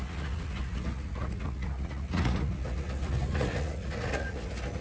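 Heavy diesel engine of earth-moving machinery running under load, a steady low drone, with irregular metallic clanks and knocks; the loudest comes about two and a half seconds in.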